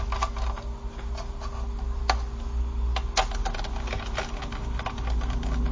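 Irregular small clicks and taps of a screwdriver and loose screws against the plastic laptop casing while screws are taken out, over a steady low hum.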